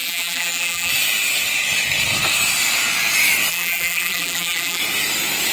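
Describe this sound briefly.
Angle grinder disc grinding against steel tube, a loud, steady high-pitched screech.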